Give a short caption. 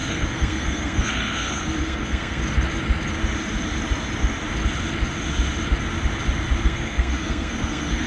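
Jet ski engine and jet pump running steadily while cruising, with water rushing past the hull. Low wind rumble on the microphone runs underneath.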